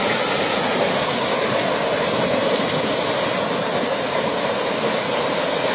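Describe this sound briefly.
A dense shoal of carp thrashing at the surface of a pond in a feeding frenzy: a steady rush of churning, splashing water.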